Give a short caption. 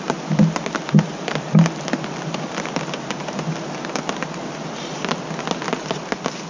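Rain dripping on a tarp overhead: irregular sharp ticks of single drops over a steady faint patter, with a few duller knocks among them.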